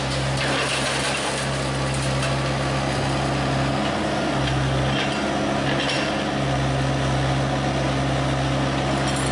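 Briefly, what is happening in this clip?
Kubota excavator's diesel engine running steadily at working revs while its hydraulic demolition shear crushes a reinforced-concrete slab. Concrete crunching and rebar and debris clinking ride over the steady engine hum.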